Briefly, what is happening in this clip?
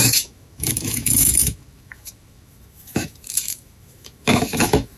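A handful of short scratchy rustling bursts, with quiet gaps between them, from costume jewelry being picked up and sorted by hand.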